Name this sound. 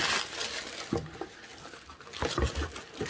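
packaging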